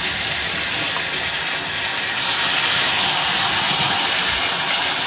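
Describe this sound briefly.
Loud, steady sizzling of hot cooking oil in a steel kadai as a wet ingredient fries in it.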